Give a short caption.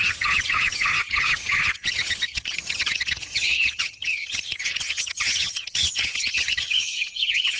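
Swiftlet calls used as a lure to draw swiftlets to nest: dense, high chattering and twittering of many birds.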